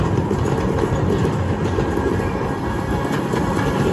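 Ride-on miniature railway train with riders rolling along the track toward the listener: a steady rumble of its wheels on the rails, with a few faint clicks.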